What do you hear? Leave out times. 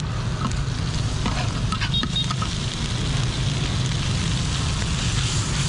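Bột chiên (fried rice-flour cake) and scallions sizzling in oil on a large flat iron pan over a steady low rumble, with occasional clicks and scrapes of a metal spatula against the pan.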